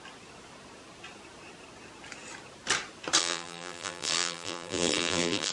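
Handling of a Stampin' Up paper trimmer with a scoring blade as a card base is scored: after a quiet first half, a string of sharp plastic clicks and taps from the trimmer and the cardstock, the loudest a little past two-thirds through.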